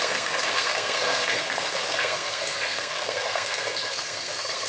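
Cubed onions sizzling steadily as they fry in hot oil and ghee in an open pressure cooker.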